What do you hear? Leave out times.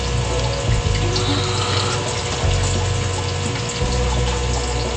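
A serving spoon scooping stir-fried vegetables from a pan onto a plate, with a few light clinks, over a steady rushing noise and a low hum.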